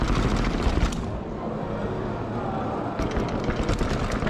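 A mountain bike ridden down stone stairs and over a hard polished floor: dense rattling and clattering knocks in the first second, smoother rolling after that, then another run of rapid clicks and rattles from about three seconds in, all over a steady rumble.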